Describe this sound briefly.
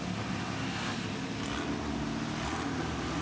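Engines of small hill-climb race cars revving through a hairpin bend, the engine note rising and falling as they brake and accelerate.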